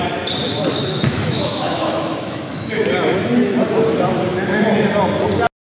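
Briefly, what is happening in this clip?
Live sound of a basketball game in a gymnasium: the ball bouncing on the hardwood floor, sneakers squeaking and players' voices, all echoing in the hall.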